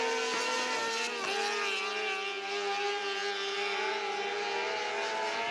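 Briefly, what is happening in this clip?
Restricted-class 600cc micro sprint cars racing on a dirt oval, their motorcycle engines at high revs.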